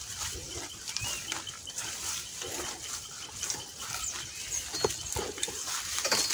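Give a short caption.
Rustling of tall grass and leafy brush as people push through dense bush on foot.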